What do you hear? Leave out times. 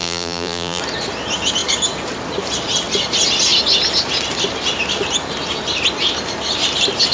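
Goldfinches twittering in rapid, high, chattering chirps that come in clusters, with sharp splashes and wing flutters as they bathe in a fountain birdbath. Water trickles steadily underneath.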